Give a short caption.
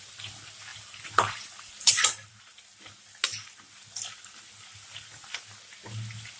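Thin potato slices deep-frying in hot oil in an aluminium kadai: a steady sizzle.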